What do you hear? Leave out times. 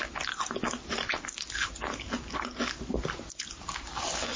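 Close-miked eating of chocolate cream-filled choux pastries: bites into the dusted pastry shell and steady chewing, with many small crackles.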